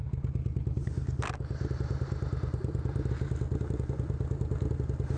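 Suzuki SV650 90-degree V-twin motorcycle engines idling close by, a steady pulsing beat. A short sharp clack about one and a half seconds in.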